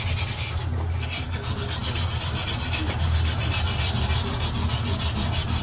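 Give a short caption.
Sandpaper rubbed by hand along a knife blade clamped in a vise, in steady back-and-forth strokes.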